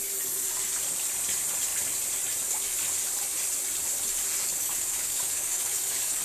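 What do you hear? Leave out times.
Bathroom sink tap running, water pouring onto a small dog being rinsed in the basin: a steady rush of water, with a faint steady hum underneath.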